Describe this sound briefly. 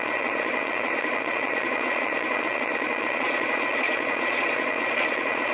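Model trains running on the layout: a steady mechanical rattle and hum.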